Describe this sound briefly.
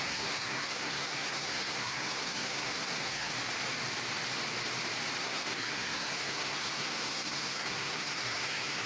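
Heavy rain pouring steadily.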